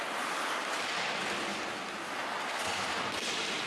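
Ice hockey play in a rink: a steady wash of noise from skates on the ice and the arena, with a couple of sharp knocks from sticks, puck and boards about three seconds in.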